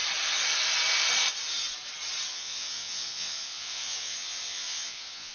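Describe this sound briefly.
Electric angle grinder's abrasive disc grinding goat horn, smoothing the sharp edges of the freshly cut horn stump.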